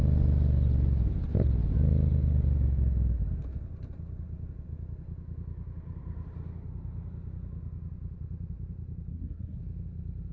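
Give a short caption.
A 2016 Yamaha MT-07's parallel-twin engine through a Yoshimura aftermarket exhaust, running under way with its pitch drifting gently up and down.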